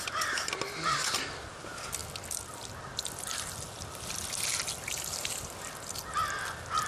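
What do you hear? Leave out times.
Water poured from a bottle onto the wet coals and rocks of a doused campfire, trickling and crackling as the ash is soaked.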